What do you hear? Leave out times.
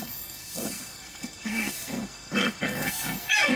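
Two puppies play-fighting, giving short growls and yips throughout.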